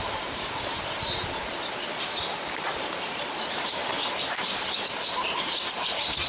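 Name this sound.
birds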